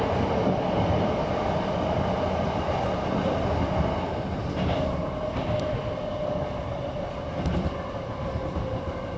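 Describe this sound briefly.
Toyo Rapid Railway 2000 series electric train heard from the driver's cab as it pulls away and runs at speed through a tunnel and out into the open. A traction-motor whine climbs in pitch as it gathers speed, over steady rail rumble and the clatter of wheels over rail joints.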